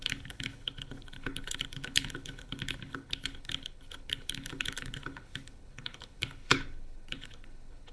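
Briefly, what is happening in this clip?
Continuous typing on a Tokyo 60 60% mechanical keyboard fitted with lubed Cherry MX Black linear switches on 63.5 g Sprit springs.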